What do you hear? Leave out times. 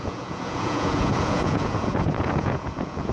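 Running noise of a moving passenger train heard from its open door: a steady rumble and clatter of the coach wheels on the rails, mixed with wind buffeting the microphone.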